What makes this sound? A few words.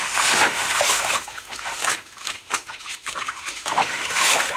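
dog splashing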